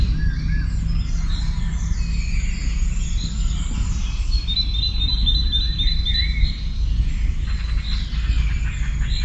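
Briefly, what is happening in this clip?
Woodland birdsong.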